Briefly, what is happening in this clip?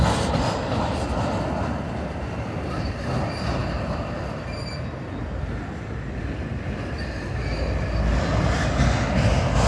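Loaded autorack freight cars rolling past at slow speed.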